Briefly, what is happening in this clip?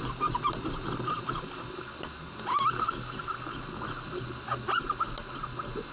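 Underwater recording.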